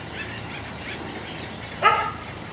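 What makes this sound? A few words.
dog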